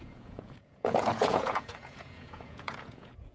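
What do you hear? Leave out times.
A car tyre slowly rolls over and crushes small chocolate balls on asphalt, making bursts of crunching and crackling with scattered small cracks between.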